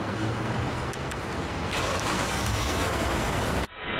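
Car engine running close by as the car moves off, getting louder about two seconds in; the sound cuts off abruptly near the end.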